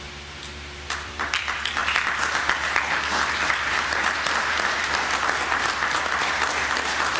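Audience applauding: scattered first claps about a second in, quickly swelling into steady applause.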